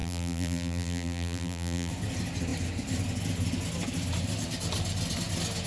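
Car engine running steadily at low revs, a deep even drone with no revving.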